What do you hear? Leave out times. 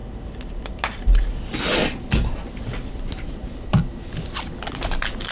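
Trading card packs being handled and torn open: quiet scattered clicks and rustles.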